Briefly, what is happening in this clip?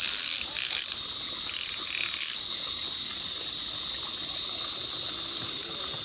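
A steady, high-pitched insect chorus.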